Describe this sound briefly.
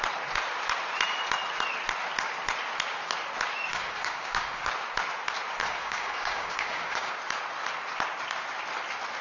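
Audience applauding.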